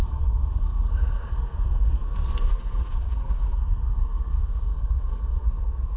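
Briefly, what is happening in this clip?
Riding an iScooter E9D electric scooter: a steady low rumble of wind and road noise, with a steady whine.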